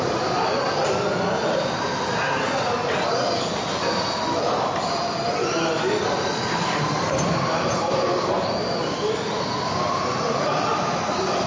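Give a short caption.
Several electric RC racing cars' motors whining together, their pitch rising and falling as they speed up and brake around the track.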